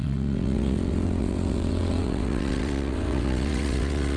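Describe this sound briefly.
Yamaha WR155R's single-cylinder four-stroke engine running through a Norifumi Rocket 4 aftermarket exhaust while riding, its pitch repeatedly climbing and falling with the throttle. The sound drops out abruptly for a moment a few times where the recording cuts.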